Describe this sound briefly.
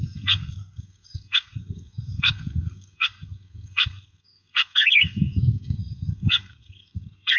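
Sooty-headed bulbul (kutilang) calling.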